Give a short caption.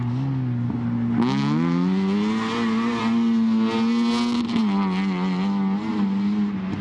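Hatchback rally cars driven flat out on a tarmac sprint stage, one after another. The engines rev hard, drop at each gear change or lift for a corner, and climb again, with the note repeatedly sweeping up and down.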